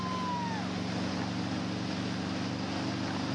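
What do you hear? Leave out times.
Towboat engine running steadily under way while pulling a wakeboarder.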